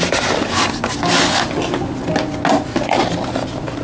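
Cardboard phone box being handled and opened: irregular rustling and scraping of card against card and skin, with a few sharper clicks and snaps, the loudest about three seconds in.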